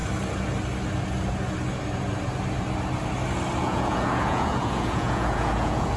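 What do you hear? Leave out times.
Cat compact wheel loader's diesel engine running steadily.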